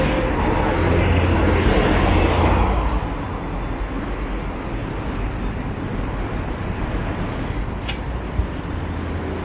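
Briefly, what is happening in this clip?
Road traffic on a city street.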